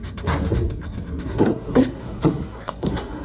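Felt-tip marker scratching and rubbing on paper in short repeated strokes as the horn is coloured in, with a sharp click near the end.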